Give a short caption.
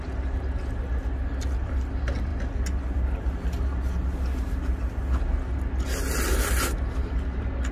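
Instant ramen noodles being slurped off chopsticks.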